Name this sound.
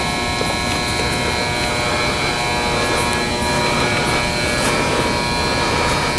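room hum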